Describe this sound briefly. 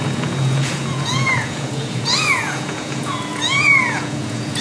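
Young kittens mewing.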